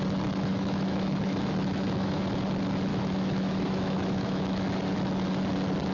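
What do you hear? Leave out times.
Gyrocopter engine and propeller droning steadily in flight, with heavy wind rush over the microphone.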